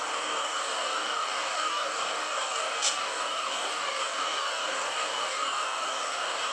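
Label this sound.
hum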